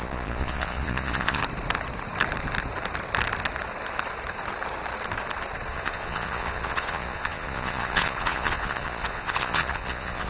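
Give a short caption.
Small plastic wheels of a toy trailer, towed by a radio-controlled toy car, rolling over coarse asphalt: a continuous crackling rattle with scattered sharp clicks, picked up through a camera mounted on the trailer.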